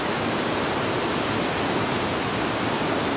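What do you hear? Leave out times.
The Breitach river rushing through its narrow rock gorge.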